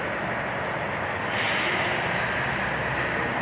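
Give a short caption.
Steady background noise of a large showroom.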